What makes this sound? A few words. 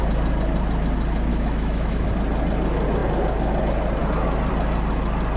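jet airliner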